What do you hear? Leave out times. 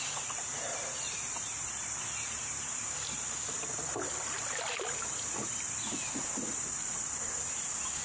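Cicadas singing steadily and high-pitched in the trees, with the splashes of a kayak paddle dipping into the water and now and then a knock or rustle against the kayak.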